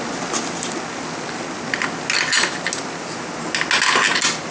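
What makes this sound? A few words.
mounting hardware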